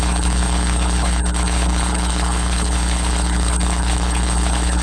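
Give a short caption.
Steady drone of a single-engine light aircraft's piston engine and propeller at climb power, heard inside the cabin.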